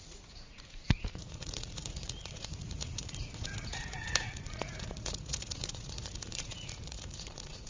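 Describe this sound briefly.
Burning straw crackling with many sharp pops as a plucked duck is singed over the fire, with chickens clucking and a rooster crowing in the background.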